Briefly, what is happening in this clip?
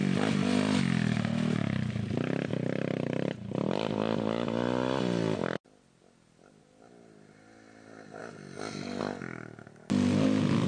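Dirt bike engines revving, their pitch rising and falling with the throttle, broken by abrupt cuts.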